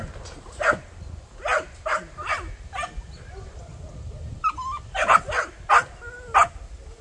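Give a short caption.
Puppies yipping and barking in short, sharp calls at an irregular pace.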